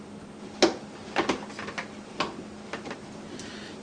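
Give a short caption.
Plastic sink drain pipes knocking and clicking as the trap and its joints are pushed back together and shifted to line up: a handful of short sharp knocks.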